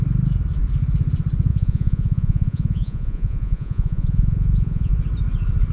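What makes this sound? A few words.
diesel locomotive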